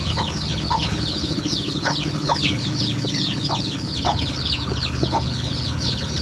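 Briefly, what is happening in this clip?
Chicks peeping continuously, a dense stream of short, high, falling cheeps, with a hen clucking now and then beneath them as she scratches up food for the brood.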